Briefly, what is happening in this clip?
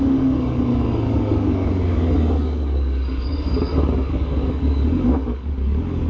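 Honda CBR1000RR-R Fireblade's inline-four engine through an SC Project CRT titanium exhaust with cat-delete headers, running in first gear.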